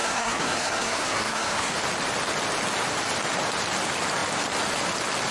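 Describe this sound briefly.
Steady rain falling, an even hiss of many drops.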